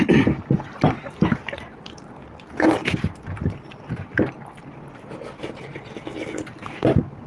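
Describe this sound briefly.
Two people eating watered rice (pakhala) by hand.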